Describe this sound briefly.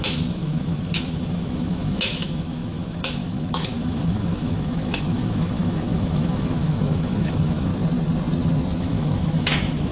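Pork adobo simmering in a pot on the stove, its bubbling sauce giving scattered pops and spits over a steady low hum.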